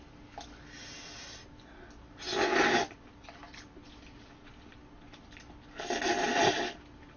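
Noodles slurped from a fork, twice, each slurp a short hiss of under a second.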